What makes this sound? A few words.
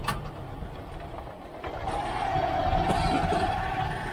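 motorcycle engine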